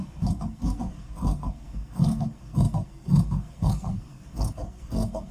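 Large steel tailor's shears cutting lengthwise through a fabric strip backed with fused buckram, in repeated snips about three a second.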